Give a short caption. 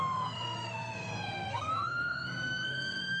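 Emergency vehicle siren wailing.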